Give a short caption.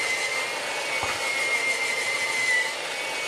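Presto Salad Shooter electric slicer/shredder running, its motor giving a steady high whine as baby carrots are pushed down the chute and shredded.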